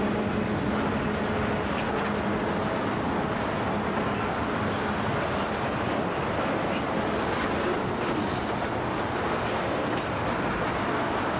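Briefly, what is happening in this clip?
Freight train of covered hopper cars rolling slowly past, a steady noise of steel wheels on rail with a few faint clicks.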